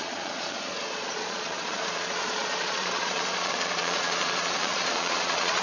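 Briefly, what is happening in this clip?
ANR460 rice combine harvester running under load as it cuts standing rice, a steady engine drone with the clatter of the cutting and threshing works.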